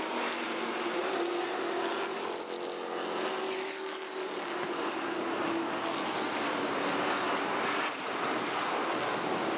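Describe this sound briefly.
A pack of race trucks running at speed on a short oval, several engines heard at once. The engine pitch rises and falls over and over as the pack circles the track.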